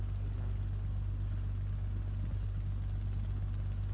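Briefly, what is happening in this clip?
A river ferry's engine running steadily under way: a constant low hum that does not change.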